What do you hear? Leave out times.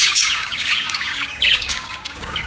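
A flock of budgerigars chattering and squawking together.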